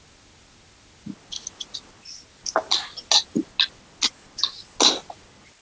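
A quick run of about eight sharp clicks and taps over near silence, the last one the loudest.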